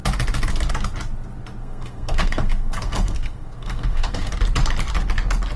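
Typing on a computer keyboard: quick runs of keystrokes with a short lull about one and a half seconds in.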